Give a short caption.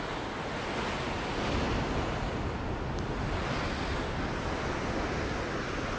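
Ocean surf breaking on rocks, a steady rushing wash.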